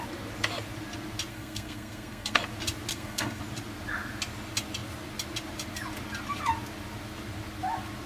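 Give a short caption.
Chihuahua puppy giving a few short, soft whimpers that fall in pitch.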